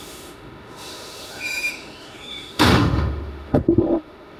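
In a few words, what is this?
thump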